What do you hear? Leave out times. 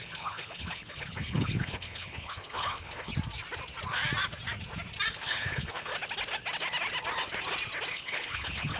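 Black-crowned night heron calls.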